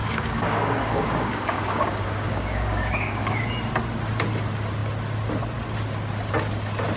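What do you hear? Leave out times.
Goats tearing at and chewing leafy plants: leaves rustling and stems snapping in scattered sharp clicks, over a steady low hum.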